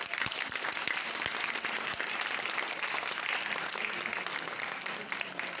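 Audience applause: dense hand-clapping that starts just after the beginning, holds steady and thins out near the end.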